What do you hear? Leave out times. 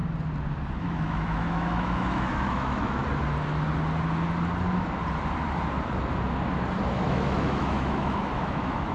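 Steady city street traffic: cars driving past with a continuous rush of engines and tyres.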